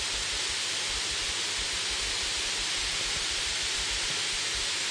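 Loud, steady hiss like static, strongest in the treble, over an uneven low flutter; no voice comes through.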